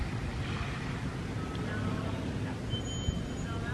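Outdoor background ambience: a steady low rumble, like distant traffic and wind, with a couple of faint high whistling tones in the second half.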